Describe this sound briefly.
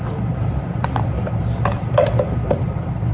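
Handling sounds of a wooden bento box being lidded and wrapped in cloth.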